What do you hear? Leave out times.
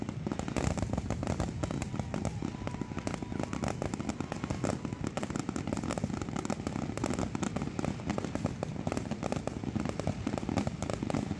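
Aerial firework shells bursting in rapid, almost unbroken succession, many reports overlapping into a continuous barrage of booms and bangs.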